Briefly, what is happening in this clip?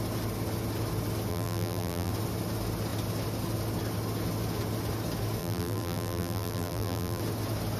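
Bizon Super Z056 combine harvester running steadily while harvesting: its diesel engine drones loud and even.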